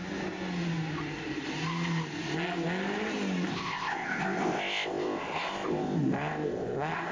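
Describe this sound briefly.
A rally-prepared Renault Clio Sport's four-cylinder engine, revving up and down on and off the throttle as the car approaches and takes a tight bend, getting louder as it nears.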